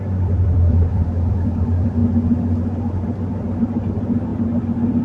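Steady low drone of a car's engine and tyre noise, heard from inside the cabin while driving.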